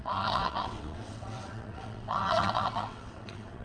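Domestic goose honking in two short bursts of quick, nasal honks, one near the start and one about halfway through.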